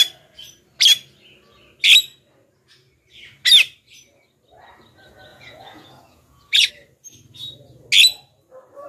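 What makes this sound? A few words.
myna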